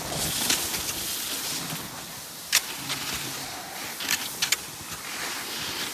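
Cross-country skis swishing over packed snow while ski poles plant, with several sharp clicks from about two and a half seconds in.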